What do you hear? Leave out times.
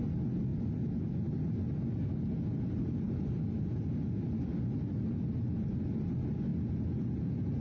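Airliner cabin noise during the rollout after landing: a loud, steady, low rumble of the plane rolling along the runway, heard from inside the cabin.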